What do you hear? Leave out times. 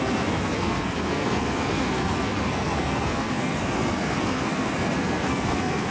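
Steady in-flight aircraft noise: an even, unbroken rushing roar of engines and airflow, weighted to the low end, with no change in pitch or level.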